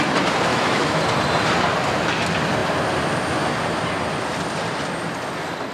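Kobelco demolition excavators working a concrete rubble pile: engines running under load with the grinding and clatter of broken concrete as their crushers work the debris, slowly fading out.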